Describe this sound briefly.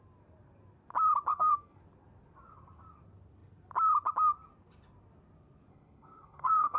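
Zebra dove (perkutut) cooing.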